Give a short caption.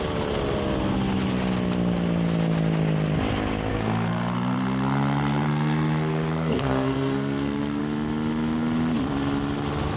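Racing motorcycle engine under hard throttle.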